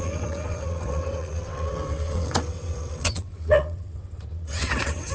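Whine of an RC rock crawler's brushless electric motor and gears as it creeps over river rocks, its pitch wavering slightly with the throttle. A few sharp clicks come around the middle, and the whine drops out for about a second before picking up again near the end.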